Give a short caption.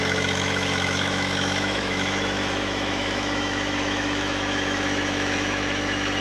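John Deere 1025R compact tractor's three-cylinder diesel running steadily while the front loader works a stump bucket into the ground to dig a hole. Its note shifts slightly a few times, and two brief sharp clicks sound over it.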